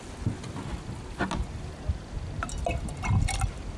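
Handling sounds right after hot water is poured into a large glass jar: a few last drips of water, then scattered light clicks and low knocks as the plastic jug and the glass jar are set down on a wooden table, the sharpest click about three seconds in.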